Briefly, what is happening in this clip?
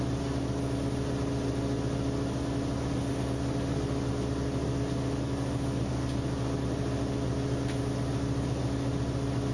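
Detroit Diesel Series 50 inline-four engine of an Orion V bus with an Allison automatic transmission, heard inside the cabin, running steadily at idle.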